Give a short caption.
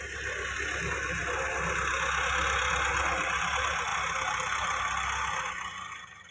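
A farm tractor's diesel engine running under load as it drags a disc harrow through loose soil.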